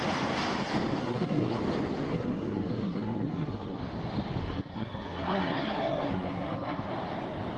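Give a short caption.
Boeing 737-800's twin CFM56 turbofan engines roaring in a low flypast. The roar is loud and steady, and its hiss thins a little past the midpoint as the jet banks away.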